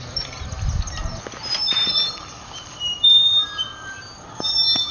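Small birds chirping in scattered short, high calls, with a brief low rumble in about the first second and a half.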